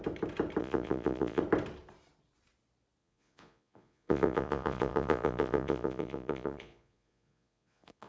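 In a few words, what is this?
dog scratching door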